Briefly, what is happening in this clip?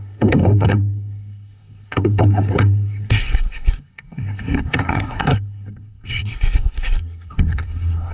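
Handling noise on a shotgun-mounted action camera.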